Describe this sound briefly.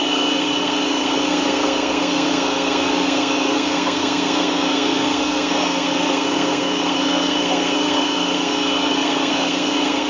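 Snap-On 1650 PSI electric pressure washer running steadily under load, a constant motor-and-pump hum with a hiss over it, never letting up.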